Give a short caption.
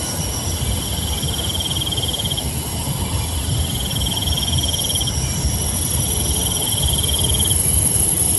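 Night insects chorusing.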